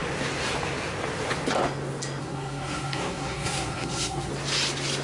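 Handling noises over quiet room tone: one sharp knock about one and a half seconds in, then faint paper rustling near the end as a stack of printed photographs is picked up and handled. A low steady hum sets in with the knock.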